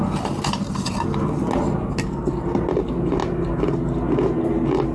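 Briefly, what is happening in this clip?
Fired terracotta clay pot being bitten and chewed: many sharp, separate crunches and crackles of baked clay breaking between the teeth.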